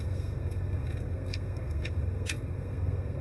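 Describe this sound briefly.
Car engine idling, a steady low hum heard from inside the cabin.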